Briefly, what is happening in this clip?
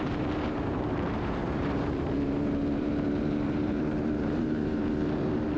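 Kuba Black Cat motorcycle engine running under way, heard from the rider's seat.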